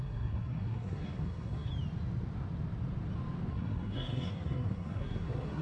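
Steady low rumble of road traffic, cars and motorcycles, with a few short faint high squeaks and a brief high-pitched tone a little over three and a half seconds in.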